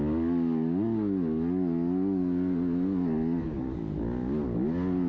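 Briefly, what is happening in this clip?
Yamaha dirt bike engine heard from the rider's seat while riding on dirt, its pitch rising and falling over and over as the throttle is worked and the gears change, with wind noise over it.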